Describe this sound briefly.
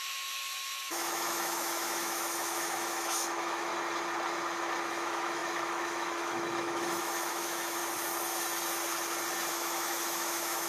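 Belt sander running, with a hot-rolled steel plate held flat against the moving abrasive belt, grinding off its hard mill scale: a steady hum and abrasive hiss.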